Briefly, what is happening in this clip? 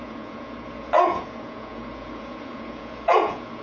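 Pit bull barking.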